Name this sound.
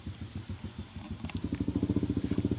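engine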